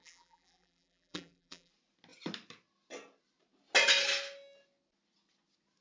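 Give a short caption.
Kitchen handling sounds as chapati dough is worked in a plastic bowl and turned out onto a table.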